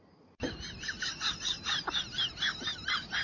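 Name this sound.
audio clip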